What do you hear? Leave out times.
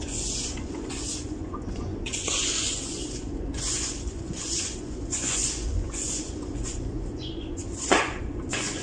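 Long-handled broom sweeping dry leaves across paving.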